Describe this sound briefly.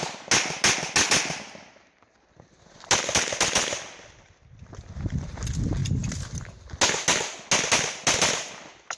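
Rapid pistol fire from a single-stack 1911-style Classic Division pistol on a practical shooting stage: dozens of shots in quick strings, many in fast pairs, broken by short pauses for movement and reloads.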